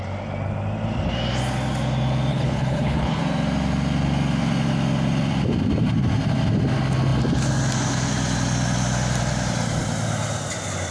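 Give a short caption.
1982 Oshkosh P23236 dump truck's Cummins six-cylinder turbo diesel engine pulling the truck along.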